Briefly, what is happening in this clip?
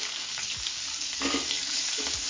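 Chopped onion frying in hot oil in a pan: a steady sizzle, with a spatula stirring and scraping against the pan now and then.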